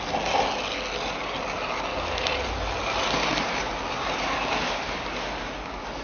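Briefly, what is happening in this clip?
Märklin model electric train running along its track, its motor and wheels whirring with small clicks.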